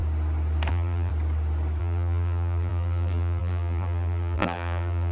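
Steady low hum throughout, with a light click about half a second in and a sharper plastic knock near the end as the Jeep Grand Cherokee's door trim panel is handled and pressed onto the door.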